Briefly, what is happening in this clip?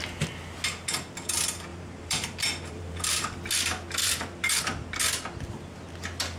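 Irregular metal clanks and clicks of steel hitch parts and hand tools as a homemade rear lift is fitted to an ATV.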